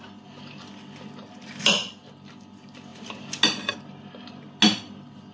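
A metal fork clinking against a dinner plate three times, sharp and ringing, while food is picked up, over a faint low hum.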